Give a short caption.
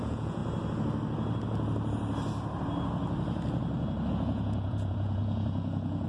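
Large diesel truck engine running with a steady low hum, with road traffic passing.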